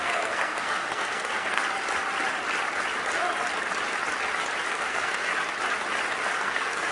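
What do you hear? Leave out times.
Audience applauding: dense, steady clapping throughout.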